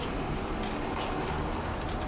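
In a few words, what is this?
nut and bolt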